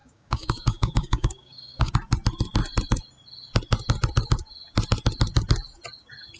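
A pen stylus tapping quickly on a tablet screen as short dashed strokes are drawn, in four runs of rapid clicks.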